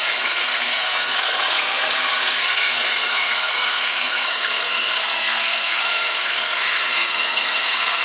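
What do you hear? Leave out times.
Handheld angle grinder running steadily against a rusted steel truck frame, a constant motor whine over the scraping of the disc on the metal.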